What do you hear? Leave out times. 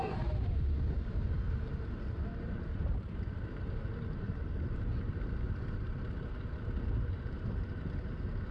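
A vehicle running steadily, a constant low rumble with road or wind noise over it.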